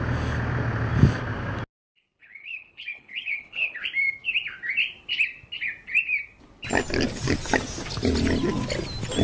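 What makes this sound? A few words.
animal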